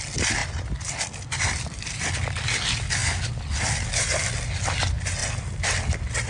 Soundscapes > Nature
Brisk walk in leaves a little wind
I recorded this on my iPhone 17 Pro Max or me walking through the leaves in my yard.
crunch, walking, wind